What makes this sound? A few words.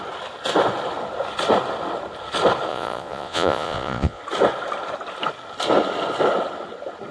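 water splash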